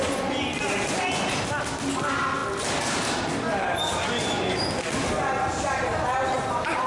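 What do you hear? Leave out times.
Boxing gloves punching a double-end bag: a run of quick, irregular thuds as the bag is hit and rebounds, with people talking in the background.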